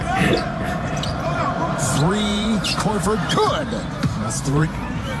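NBA game broadcast audio playing at low level: a commentator's voice over the bouncing of the basketball on the court.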